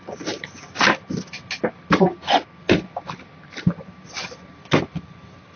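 Sheets of scrapbook paper being handled and set down, a string of irregular short rustles and taps with brief quiet gaps between them.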